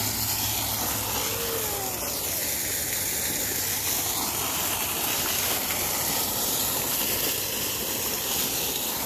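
Sulphur-water fountain jet splashing steadily into a stone basin: a constant hissing rush of falling water.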